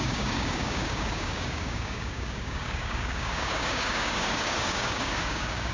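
Small waves washing onto a pebble shore, one swelling and hissing up the beach about three and a half seconds in, with wind rumbling on the microphone.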